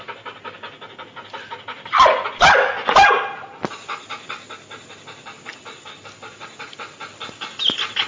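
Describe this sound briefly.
A black dog panting rapidly, with loud barks breaking in.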